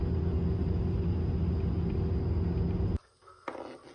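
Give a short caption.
Steady low engine and road rumble inside a moving city bus, heard from a seat in the cabin.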